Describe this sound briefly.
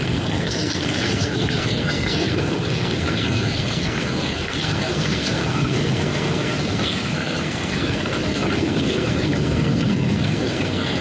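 Dogs lapping water from a pond, a run of faint wet ticks, with faint birdsong behind.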